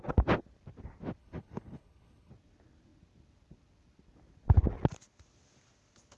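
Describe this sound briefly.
Handling noise from a handheld camera being moved about.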